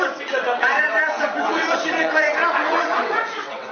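Several people talking at once: overlapping chatter and conversation among party guests in a room.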